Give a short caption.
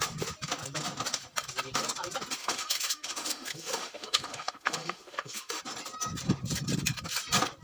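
Repeated knocks and clicks of split river stones and a trowel as a stone foundation is laid in mortar.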